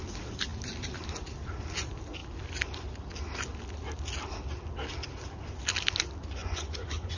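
Dry leaves and twigs crunching underfoot in irregular, scattered crackles as someone walks along a leaf-strewn path, over a steady low rumble.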